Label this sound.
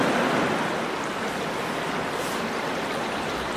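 stream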